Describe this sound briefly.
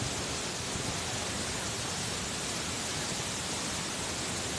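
Waterfall rushing steadily, an even hiss-like roar.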